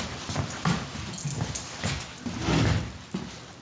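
Chesapeake Bay retriever making small vocal sounds while playing. A few sharp clicks and knocks come in the first two seconds, and a louder rough sound swells near the end.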